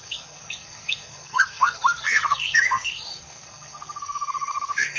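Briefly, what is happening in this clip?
Songbirds chirping and singing in a string of varied phrases: sweeping whistles, quick trills and runs of short notes, with brief pauses between them.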